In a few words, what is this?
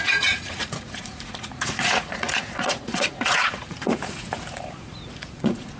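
cutlery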